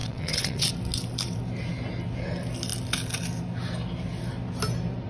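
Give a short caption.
Hand-held metal garlic press being squeezed over a bowl, giving scattered short clicks and metallic snaps from its hinged handles as the cloves are crushed. A low steady hum runs underneath.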